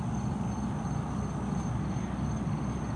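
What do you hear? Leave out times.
Steady low rumble of a distant engine under a thin, steady high insect drone.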